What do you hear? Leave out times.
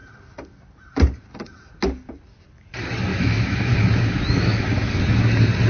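A goat's hooves knocking and tapping on a car's sheet-metal hood.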